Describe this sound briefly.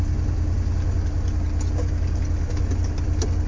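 Can-Am Defender HD10 side-by-side's V-twin engine running steadily.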